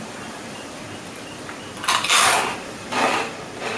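Large dry peanut-butter cereal puffs crunched between the teeth: one loud crunch about two seconds in, then two softer crunches as they are chewed.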